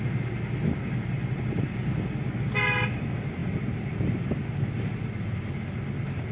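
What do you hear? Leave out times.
Steady engine and road noise inside a Mahindra Bolero's cabin on a downhill drive.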